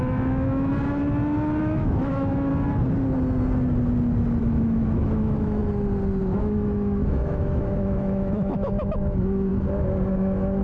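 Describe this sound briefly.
Kawasaki ZX-10R inline-four with an aftermarket SC-Project exhaust, running under way.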